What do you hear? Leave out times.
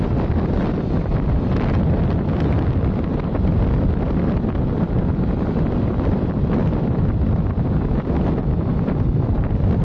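Wind buffeting the microphone: a steady, deep rumbling rush of noise with no distinct events.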